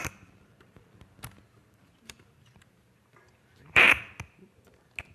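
Handling noise at a lectern: sparse clicks and light knocks as a laptop and its cables are handled, with one louder, short clunk about three and a half seconds in, over a faint steady electrical hum.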